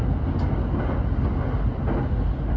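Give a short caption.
Tokyo Waterfront Area Rapid Railway 70-000 series electric train running at speed, heard from the driver's cab: a steady rumble of wheels on rail, with a click now and then.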